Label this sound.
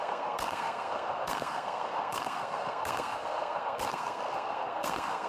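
rifle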